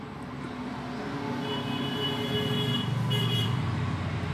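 Road traffic: a motor vehicle's engine rumble swelling through the second half, with steady high-pitched tones over it that start about one and a half seconds in and break off briefly.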